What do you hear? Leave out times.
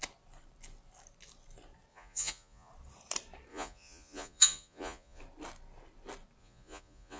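Close-up chewing of a mouthful of dry black and white sesame seeds.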